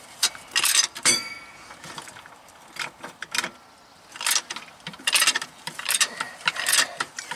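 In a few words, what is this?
floor jack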